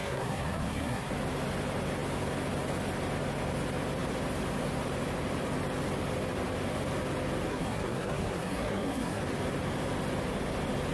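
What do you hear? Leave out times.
Passenger ferry's engines running steadily at cruising power, a constant drone with a low hum and a rushing noise over it.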